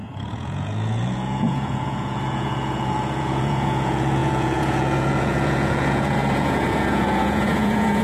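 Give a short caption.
Kubota M6040 tractor's diesel engine working hard in wet paddy mud. Its pitch rises and falls repeatedly as the throttle and load change.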